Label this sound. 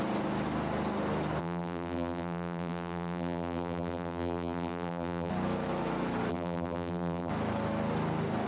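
airboat engine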